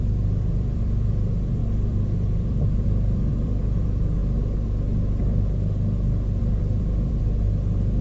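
Small motorboat's engine running steadily at low speed, a low even hum. It drops off abruptly near the end, as if throttled right back or cut.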